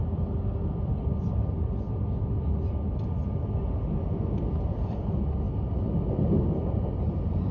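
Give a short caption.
Cabin running noise of an E5 series Shinkansen: a steady low rumble with a faint whine.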